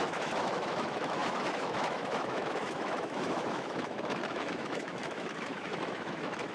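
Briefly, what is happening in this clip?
Wind rushing over the microphone of a phone held out of a moving passenger train, over the train's running noise.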